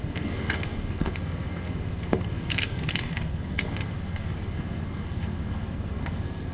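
A steady low engine drone, with scattered sharp clicks and snaps over it; the loudest are a quick cluster about three seconds in and a single click soon after.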